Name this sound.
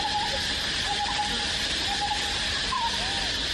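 animal calls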